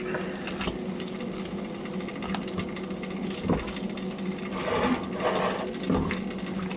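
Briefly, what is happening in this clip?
Wooden spoon stirring noodle soup in a stainless steel pot, with soft sloshing and a few sharp knocks of the spoon against the pot.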